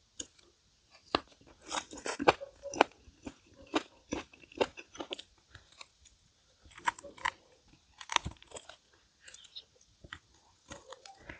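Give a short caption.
A person eating close to the microphone: steady chewing with many crisp, irregular crunches and wet mouth clicks, louder in clusters.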